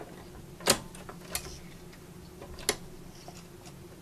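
A sewing machine's presser foot being fitted back on and set in place, giving a few short clicks: the loudest about a second in, another near three seconds.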